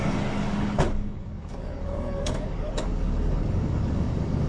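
Rollback tow truck's engine running with a steady hum. About a second in there is a sharp clunk, and the hum stops. The engine then settles to a lower, quieter rumble with a few light clicks, as the truck is pulled forward to walk the bed under the disabled pickup.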